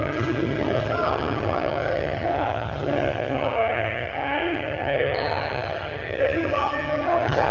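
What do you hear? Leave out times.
A basketball bouncing on the court a handful of times, as dull thuds spread through, under indistinct voices of several people talking over each other throughout.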